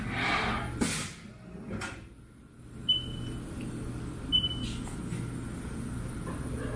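1998 Haas VF-4 CNC vertical mill under power: a steady machine hum with a hiss about half a second in and a click, then two short high beeps from the control as its keys are pressed.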